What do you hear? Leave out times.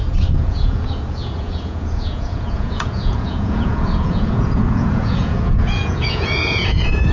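Outdoor animal calls.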